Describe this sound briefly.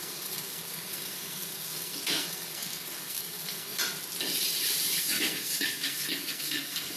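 Metal ladle scraping and clinking against a carbon-steel wok as fried rice is stir-fried and sizzles, over a steady rushing background. The ladle strokes come in quick bouts.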